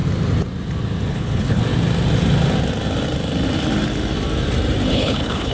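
A small engine running steadily, a continuous low rumble.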